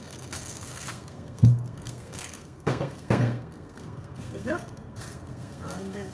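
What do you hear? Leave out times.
Plastic cling film crinkling and crackling as it is pulled and stretched over a bowl of dough, with a few short low bumps.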